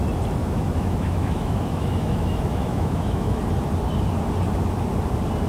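Steady low outdoor rumble, with a few faint, thin, high bird calls about one and a half and three and a half seconds in.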